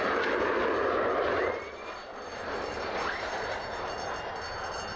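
Fighter jet engines on landing: a loud, steady jet rush from a touching-down F-16 cuts off abruptly a little under two seconds in. It gives way to the quieter jet noise of a landing F-15, with faint rising whines.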